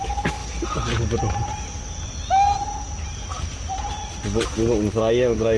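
Baby long-tailed macaque giving four short coo calls, each held on one steady pitch, then a person's voice about four and a half seconds in.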